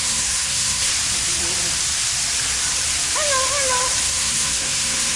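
A steady hiss, like rushing water or air, with short high-pitched voices right at the start and about three seconds in, and lower voices murmuring near the end.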